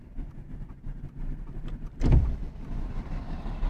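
Steady low rumble inside a stopped car's cabin, with one loud thump a little over two seconds in, after which a hiss of outside noise comes up.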